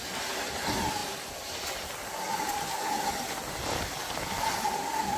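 Mumbai suburban electric local trains running on neighbouring tracks, heard from an open train doorway: a steady rumble and rattle of wheels on rails, with a faint high whine that comes and goes a few times.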